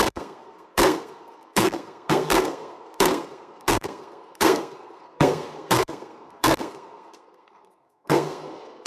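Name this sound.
gunfire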